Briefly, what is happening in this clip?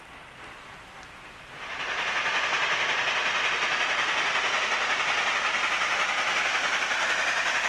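C&O 4-8-4 steam locomotive No. 614 under way with a coal train.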